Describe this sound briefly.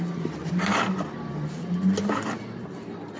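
Light handling sounds of a metal carpenter's square and a pencil on a wooden workbench.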